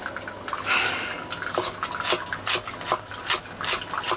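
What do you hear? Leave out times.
A Chinese cleaver slicing spring onions on a wooden chopping board, a run of sharp knocks as the blade meets the board, coming at uneven intervals.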